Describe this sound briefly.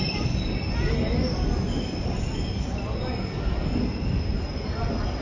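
Passenger train running on the rails, heard from aboard the coach.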